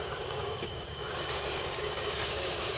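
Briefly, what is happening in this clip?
Electric motors and gearboxes of scale RC crawler trucks whining as the trucks climb over dirt and leaf litter.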